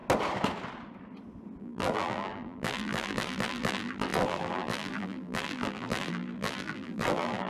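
A Glock 30 pistol firing +P .45 Auto rounds: a string of sharp gunshots, each ringing out. Two shots come near the start, then after a pause a fast run of shots a quarter to half a second apart. The sound cuts off abruptly near the end.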